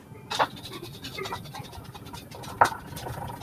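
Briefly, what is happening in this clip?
A drawing tool scratching across paper.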